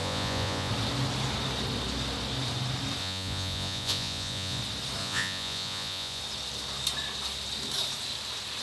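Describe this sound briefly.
Sun-dried beef and pandan leaves deep-frying in hot oil in a steel wok, with a steady sizzle.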